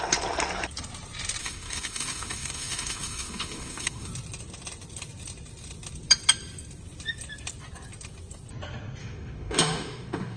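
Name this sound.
frying egg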